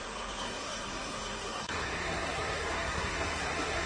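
Vehicle engines idling, a steady hum with a few faint steady whines. About two seconds in the sound cuts abruptly to a heavier, lower engine rumble.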